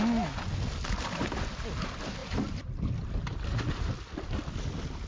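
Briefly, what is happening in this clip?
A hooked fish thrashing and splashing at the surface beside a small boat as it is hauled in on a handline, with wind buffeting the microphone.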